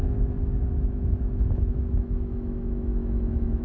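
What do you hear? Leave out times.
Honda VFR750's 90-degree V4 engine and exhaust under way, heard from the rider's seat over a low rush of wind.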